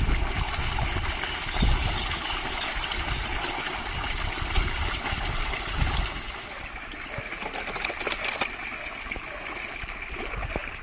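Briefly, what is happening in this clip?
Water gushing steadily from a hose pipe onto the ground, with irregular splashing as hands wash chopped meat in a metal bowl held under the flow.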